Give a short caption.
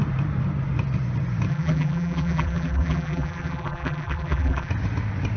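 Suzuki GT750's liquid-cooled 738 cc two-stroke three-cylinder engine idling.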